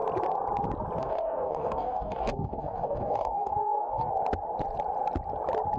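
Underwater sound picked up by a submerged camera: the trolling boat's motor and propeller as a steady drone carried through the water, over a low rushing rumble with scattered small clicks and knocks.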